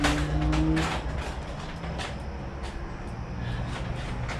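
Wood fire burning in a firebox under a large wok: scattered sharp crackles and pops over a low rumble, with a steady low hum for about the first second.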